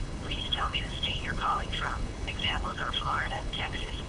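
A person talking in short phrases, the voice thin and narrow like speech heard over a telephone, over a steady low rumble.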